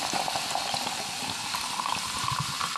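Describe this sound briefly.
Freshly poured bubly sparkling water fizzing in a glass mason jar.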